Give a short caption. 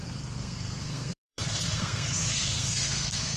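Steady outdoor background noise.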